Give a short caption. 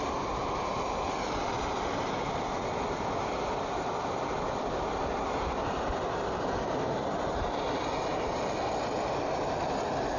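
Hand-held gas torch on a gas cartridge burning with its flame played against a coffee maker, giving a steady, even rushing hiss.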